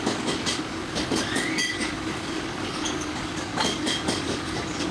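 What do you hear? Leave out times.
Metal brake shoes clinking and clattering as they are handled and slid onto a rod, over a steady machine hum.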